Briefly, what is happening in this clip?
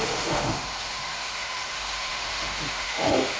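Turkey rolls simmering in their sauce in a frying pan, a steady sizzle and hiss.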